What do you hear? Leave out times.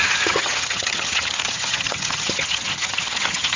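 Silkworm pupae frying in hot vegetable oil in a pan over a campfire: a steady sizzle with scattered crackling pops as the liquid-filled pupae spit in the oil.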